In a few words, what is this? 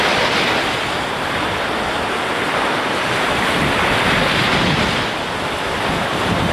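waves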